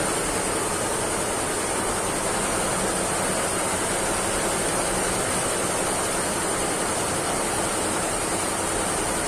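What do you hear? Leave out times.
Steady hum and hiss of embroidery-workshop machinery.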